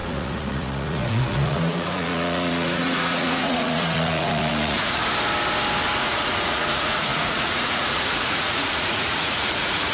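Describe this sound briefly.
Supercharged GM 3800 Series III V6 on an engine dyno, exhaling through open headers.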